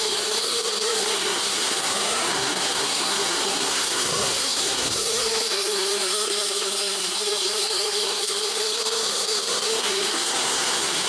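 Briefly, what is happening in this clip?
Mini quadcopter's brushless motors and 5-inch propellers whining, the pitch wavering up and down with the throttle, heard from the onboard camera.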